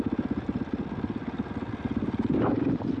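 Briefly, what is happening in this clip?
KTM 500 EXC-F single-cylinder four-stroke enduro engine running at low, steady revs while the bike is ridden over a loose rocky trail.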